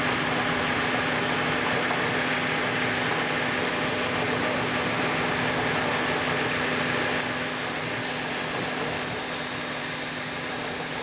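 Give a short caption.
Small CNC router milling a cylindrical workpiece turned on a rotary axis: the spindle runs with a steady hum and hiss.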